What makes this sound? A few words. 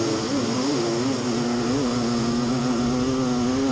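motorcycle engine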